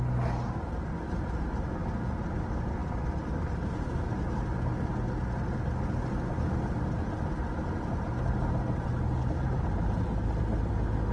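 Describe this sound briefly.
Car driving, heard from inside the cabin: a steady low drone of engine and tyre noise.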